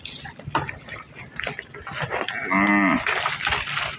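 One short moo from a cow, about half a second long, coming nearly three seconds in.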